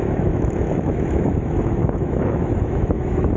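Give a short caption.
Wind buffeting the microphone: a loud, steady low rumble with no break.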